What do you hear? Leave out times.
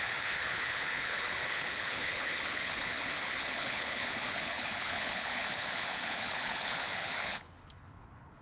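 Garden hose trigger nozzle spraying water into a metal bucket to fill a car-wash bucket.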